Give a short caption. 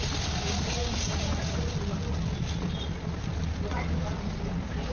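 Tomato and onion masala sizzling in a wok while a wooden spatula stirs it, knocking sharply against the pan now and then.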